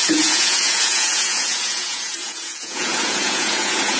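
Water sizzling as it hits the hot fried masala, potatoes and soya chunks in a steel kadhai, the hiss fading over the first few seconds, with a single knock of a steel spoon against the pan early on. About three seconds in, the sound cuts to a steadier, quieter hiss of the curry simmering.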